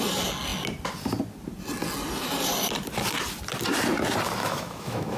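X-Acto craft knife scratching along a ruler as it scores a cut line into a notebook's cover, with a couple of light clicks and rustling as the ruler and notebook are handled.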